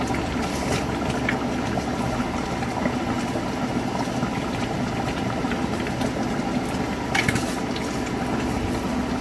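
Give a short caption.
Thick cream sauce simmering in a frying pan, a steady bubbling with fine popping.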